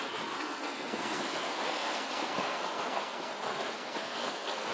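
Gusty storm wind rushing through tree leaves and over the microphone, a steady noise that swells about a second in.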